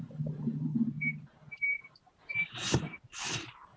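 A man's low hum with closed lips for about a second and a half, then two short, quiet breaths through the nose about three seconds in.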